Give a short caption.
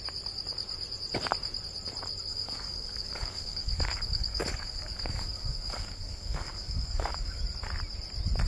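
Insects trilling in a steady, high-pitched chorus, with a few faint bird chirps.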